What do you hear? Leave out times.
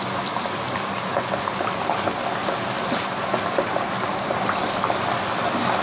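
Pierogi deep-frying in hot oil: a crackling sizzle that starts as they go into the pot and grows steadily louder as the oil bubbles up around them, with a few sharper pops.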